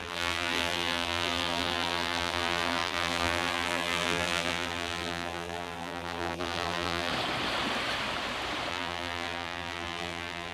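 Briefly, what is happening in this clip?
Small waves washing onto a sandy beach.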